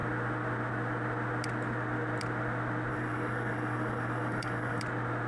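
Four short computer-mouse clicks, with uneven gaps between them, over a steady hiss and low electrical hum of the recording.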